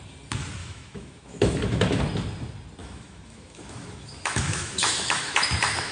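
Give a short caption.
Basketball bouncing on a hardwood gym floor: a string of separate thuds at an uneven pace, mixed with short high sneaker squeaks on the court.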